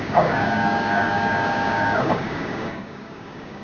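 Stepper motors of a homemade 4-axis CNC router driving an axis in a jog move: a whine that rises in pitch as the move speeds up, holds steady, then drops and stops a little after two seconds in.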